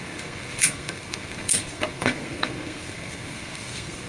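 Scissors snipping through crochet yarn: two sharp snips about a second apart, followed by a few fainter clicks.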